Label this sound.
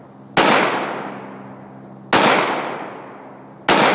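pistol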